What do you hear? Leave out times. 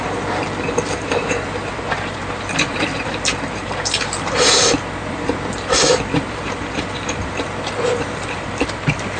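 A person chewing and eating a mouthful of chicken and rice close to the microphone, with a handful of short louder mouth or eating noises.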